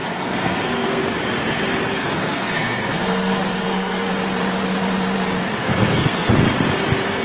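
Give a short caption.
Table saw running and ripping a wooden board into thin strips along the fence; its high whine dips in pitch each time the blade takes the cut.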